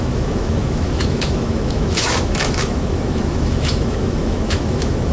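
Medical tape pulled and torn from a roll: a short ripping sound about two seconds in, then two smaller rips, with light crinkling clicks as the tape is handled in gloved hands.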